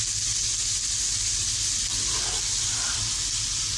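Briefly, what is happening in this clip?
Lamb mince sizzling steadily as it browns in a frying pan over high heat.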